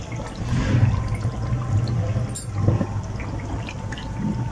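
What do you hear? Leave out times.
Masala gravy simmering in a wok with small scattered bubbling pops, as raw fish pieces are set into it with a few soft wet plops.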